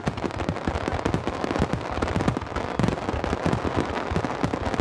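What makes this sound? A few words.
fireworks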